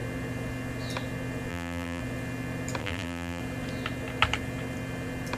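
A handful of sparse, separate clicks from a computer keyboard and mouse as shortcut keys are pressed and objects dragged, over a steady low electrical hum.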